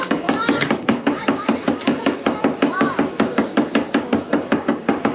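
A rapid, even knocking, about six knocks a second, with voices faintly behind it.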